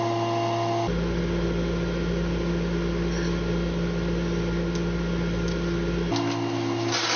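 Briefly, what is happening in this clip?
Steady hum of shop machinery.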